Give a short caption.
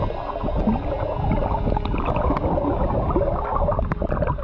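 Sea water heard underwater through a waterproof action camera.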